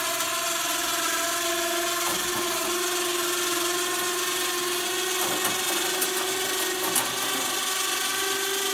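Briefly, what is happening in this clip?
Electric winch motor whining steadily under load as it winds in its cable and hoists a heavy steel snowblade from the road to upright.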